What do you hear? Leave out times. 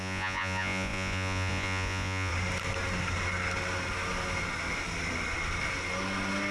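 Small jet boat's engine running at speed, a steady engine note under rushing wind and water spray.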